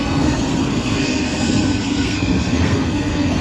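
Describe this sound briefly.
Union Pacific intermodal freight train's container cars rolling past at speed, a loud, steady rumble of steel wheels on the rails.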